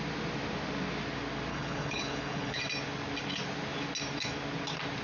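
Light metallic clinks and taps of transfer case parts being handled, a run of them in the middle, over a steady mechanical hum.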